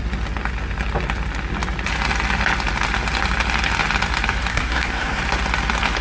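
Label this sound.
frying pan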